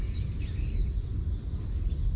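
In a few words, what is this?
cat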